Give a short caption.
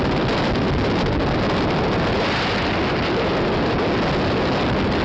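Heavy, steady wind rushing over the microphone of a moving vehicle, with the drone of its engine and road noise underneath.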